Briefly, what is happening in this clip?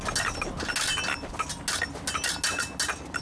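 Wooden sticks clacking against each other in a stick fight.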